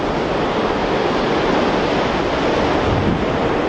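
Ocean surf breaking and washing on a flat sandy beach, a steady rushing noise, with wind buffeting the microphone.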